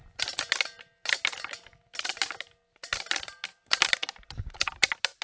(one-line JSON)
{"title": "Piddle Valley School - Drumming in the woods", "date": "2015-07-15 14:30:00", "description": "Children record others drumming in a nature band with twigs and branches on tree stumps in the forest school.\nRecorded using an H4N zoom recorder and NTG2 Rode microphone.\nSounds in Nature workshop run by Gabrielle Fry.", "latitude": "50.79", "longitude": "-2.42", "altitude": "103", "timezone": "Europe/London"}